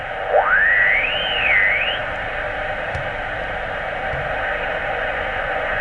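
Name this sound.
radio receiver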